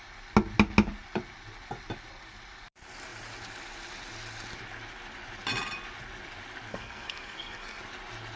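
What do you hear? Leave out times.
Chicken masala fry sizzling steadily in a metal pot as it is stirred with a wooden spatula. There are a few sharp knocks of the spatula against the pot.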